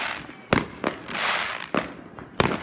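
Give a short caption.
Aerial fireworks going off: a series of sharp bangs.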